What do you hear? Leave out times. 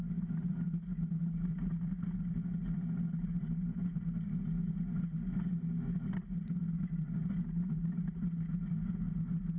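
Super DN iceboat's steel runners rumbling over hard lake ice at speed, a loud, steady low hum carried through the wooden hull to the onboard camera.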